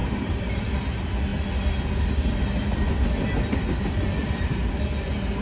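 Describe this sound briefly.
Freight train of open-top coal hopper cars rolling past at speed.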